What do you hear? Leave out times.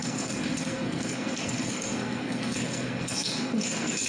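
A small dog's claws clicking and scrabbling on a hardwood floor as it chases about, with its collar tag jingling.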